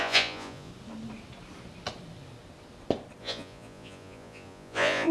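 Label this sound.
grabber tool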